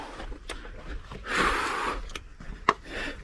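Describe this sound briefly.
A hiker's scuffing steps and knocks of handling on a rocky trail.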